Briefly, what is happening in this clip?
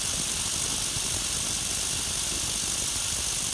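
Cincinnati vertical milling machine with a 1-inch four-flute carbide end mill, steadily cutting along the edge of a plasma-cut plate about a tenth of an inch deep under hand feed.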